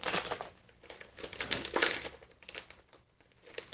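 Plastic-foil blind-bag toy packet crinkling and rustling as it is handled and pulled open. The crinkling is loudest in the first second and again about two seconds in, then goes quieter with scattered small crackles.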